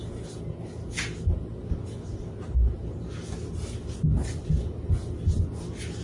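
Handling an Apple Watch box and its parts: a few light knocks and taps, the strongest about two and a half seconds in, over soft rustling of paper and plastic packaging.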